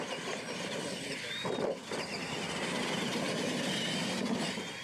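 Retro electric R/C monster trucks racing on dirt: a wavering high whine from their motors and gearing over tyre noise, with a few sharp knocks as they bounce over the track.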